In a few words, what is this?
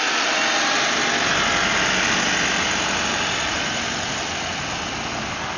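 bus engine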